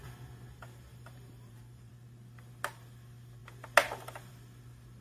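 Mechanical clicks from the push buttons of a vintage Philips RH707 receiver being pressed: a few light clicks, a sharper one near three seconds and the loudest about four seconds in, followed by small ticks. Under them runs a low steady hum while the radio's sound is cut off during switching.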